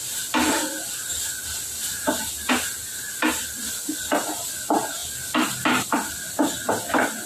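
Wooden spatula stirring a chopped onion-tomato masala in a nonstick kadai, knocking and scraping against the pan about a dozen times, the knocks coming faster in the second half.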